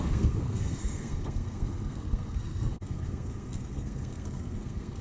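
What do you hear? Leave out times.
Steady low rumble of a small boat's outboard motor running slowly, as when trolling.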